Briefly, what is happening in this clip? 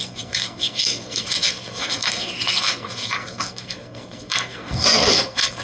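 Hands handling a portable thermal printer's paper compartment and paper roll: a string of small plastic clicks and paper rustles.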